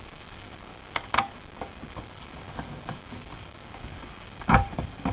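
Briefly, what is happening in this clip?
Small metal clicks and taps as an oil can and fingers work over the cylinder and flywheel of a D6 model steam engine while it is oiled.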